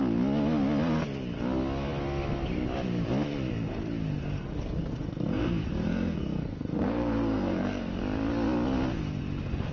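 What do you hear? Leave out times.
Motocross dirt bike engine ridden hard on a dirt track.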